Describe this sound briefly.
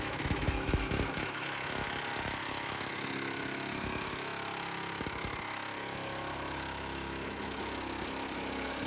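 Handheld grinder with a cut-off wheel running at speed and cutting through the sheet-metal fender lip, a steady loud grinding with a few brief knocks as the wheel bites.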